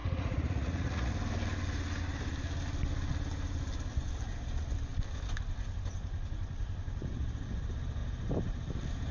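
Side-by-side utility vehicle's engine running steadily as the UTV drives along a dirt road, with two brief clicks in the middle.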